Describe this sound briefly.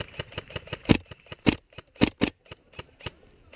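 Airsoft gunfire.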